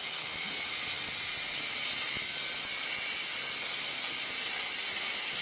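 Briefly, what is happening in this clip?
Cordless DeWalt cutoff tool cutting through a metal seat bracket, its abrasive wheel grinding steadily with a faint wavering whine.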